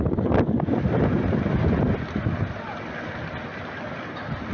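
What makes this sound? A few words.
wind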